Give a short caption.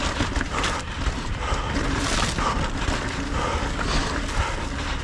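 Mountain bike riding down a rough trail: steady tyre and trail rumble with rattling from the bike and wind buffeting the microphone.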